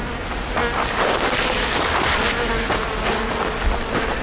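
Steady buzzing of flying insects close by, with short runs of rapid ticking from a spinning reel as a hooked trout is reeled in, the longest run near the end.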